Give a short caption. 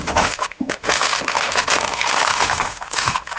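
Sheets of paper rustling and crinkling as they are handled and shuffled, in irregular bursts of crackle.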